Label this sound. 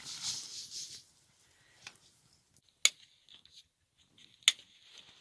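horse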